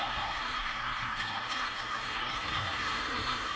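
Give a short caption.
Motorcycle engine being ridden hard through streets.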